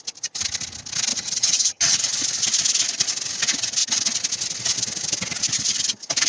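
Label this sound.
sanding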